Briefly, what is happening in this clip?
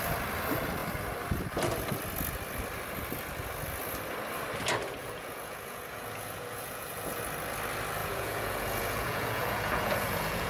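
Caterpillar E120B hydraulic excavator's diesel engine running steadily as the boom and bucket work, with a few sharp knocks and clanks from the machine.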